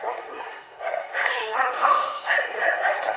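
A dog barking repeatedly, about two barks a second.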